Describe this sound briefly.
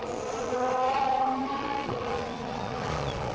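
Rally cars at full throttle on a gravel stage, one after another, engines revving high with the pitch swinging up and down through quick gear changes.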